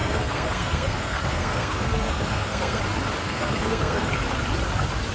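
Steady rush of running water, with no breaks or changes.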